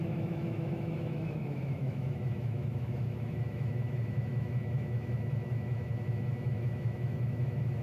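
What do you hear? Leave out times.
Combine harvester running steadily, heard from inside the cab, with an even engine-and-machinery drone while it unloads grain through its auger.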